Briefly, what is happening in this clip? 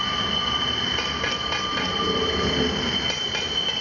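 Loaded grain hopper wagons rolling past with a steady rumble and wheel clatter.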